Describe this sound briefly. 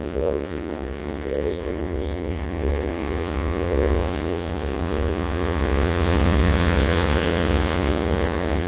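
Several caged domestic pigeons cooing.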